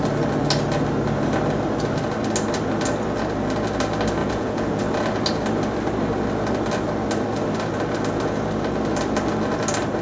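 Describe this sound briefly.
Thin stream of water from a kitchen faucet running into a stainless steel sink, a steady splashing hiss with many small ticks and drips scattered through it. A steady low hum sits underneath.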